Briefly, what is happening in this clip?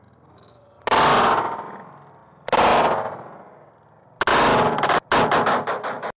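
Gunshots played back slowed to one-third speed, so each one is drawn out and lowered in pitch, with a long smeared tail.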